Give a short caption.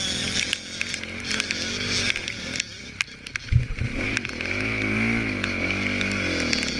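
Off-road dirt bike engine being ridden hard, its pitch rising and falling again and again as the throttle is opened and closed.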